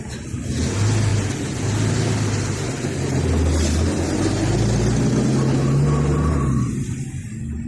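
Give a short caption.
Street traffic: car engines running and cars driving past.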